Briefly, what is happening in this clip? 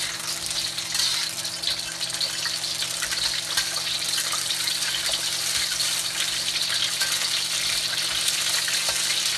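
Whole blue crabs frying in hot oil in a wok.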